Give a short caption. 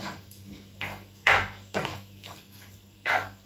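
Spatula stirring thick chili of minced beef, red kidney beans and tomato sauce in a pan.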